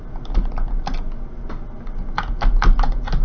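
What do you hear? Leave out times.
Computer keyboard typing.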